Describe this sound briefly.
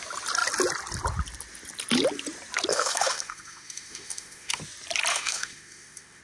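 Paddling a kayak: water splashing and dripping with irregular knocks and clicks.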